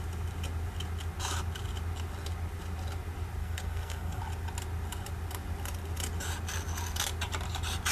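Small craft scissors snipping through cardstock in short, irregular cuts, fussy-cutting around a small image, with the snips coming faster in the second half. A steady low hum sits underneath.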